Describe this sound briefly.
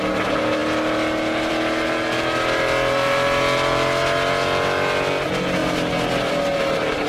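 Lola T70 Mk III B's 450 hp Chevrolet V8 at racing speed, heard from inside the cockpit. The revs climb and fall back sharply several times through the gear changes.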